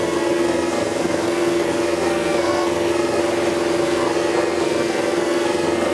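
Sightseeing boat's engine running at a steady cruising speed, a constant drone with a low hum heard from on board.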